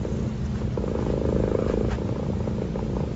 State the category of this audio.
Soundscapes > Other